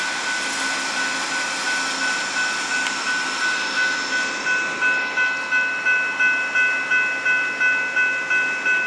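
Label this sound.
crossing bell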